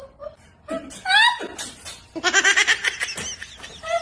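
A woman laughing: a rising high-pitched squeal about a second in, then a fast run of short, high laughs.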